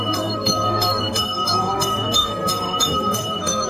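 Temple bell ringing in a steady rhythm, about three strokes a second, its tone ringing on continuously between strokes during a puja.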